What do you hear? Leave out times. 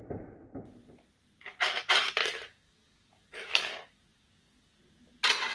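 Hard red plastic game pieces clattering against the toy's plastic board and the floor as a cat paws at them, in short bursts: a quick run of clacks, single clacks.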